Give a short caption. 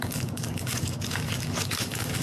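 Plastic wrapping crinkling and tearing as it is cut with scissors and pulled off a crystal tower.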